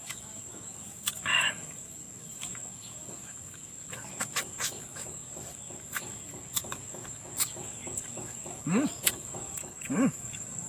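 Chewing and mouth clicks while eating sineguelas (Spanish plum) fruit, over a steady high insect drone. A brief rasp comes about one and a half seconds in, and a chicken clucks twice near the end.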